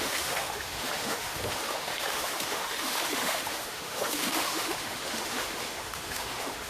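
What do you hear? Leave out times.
Small wind-driven waves lapping and splashing against a sandy shore.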